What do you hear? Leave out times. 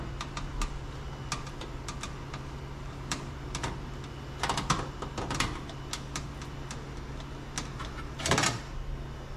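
Scattered clicks and knocks of hands working the sheet-metal panels and wiring of an open air handler.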